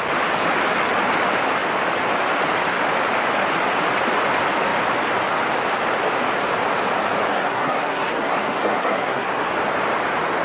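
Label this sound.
river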